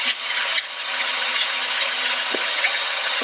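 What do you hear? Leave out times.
A sock-covered trim iron rubbed over heat-shrink model-airplane covering film.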